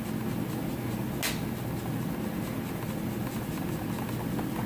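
A single sharp click about one and a half seconds in, over faint steady room noise.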